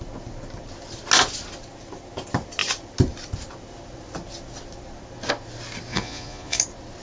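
Computer keyboard and mouse clicking: a dozen or so scattered keystrokes and clicks, the loudest about a second in.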